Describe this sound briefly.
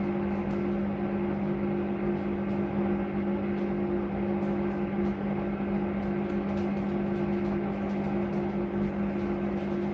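Hotpoint NSWR843C washing machine giving a steady electrical hum while the drum stands still.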